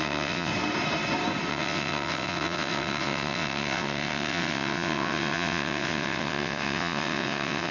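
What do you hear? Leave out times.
Motor grader's diesel engine running steadily under load while it works gravel.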